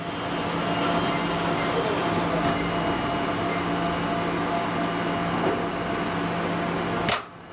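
Automated ultrasonic cleaning line running: a steady machine hum with several held tones over the rush of water circulating through the stainless-steel tank. A sharp click comes just before the end, after which the sound drops away.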